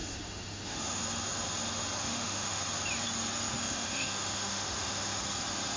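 TORNOS DT26 Swiss-type CNC lathe machining a brass part: a steady machine hum, joined about half a second in by a constant high whine, with a couple of faint short chirps.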